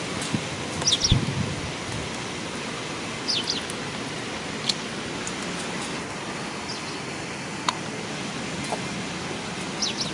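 Steady outdoor background hiss with a bird's short, high double chirp heard three times, several seconds apart, and a dull low thump about a second in.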